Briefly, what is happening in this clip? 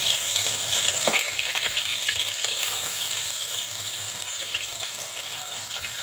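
Tilapia pieces frying in hot mustard oil in a metal kadai: a steady sizzle with scattered crackling pops.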